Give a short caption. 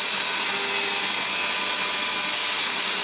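CNC lathe machining a brass part: a steady, high-pitched whine and hiss of the cutting tool and spindle.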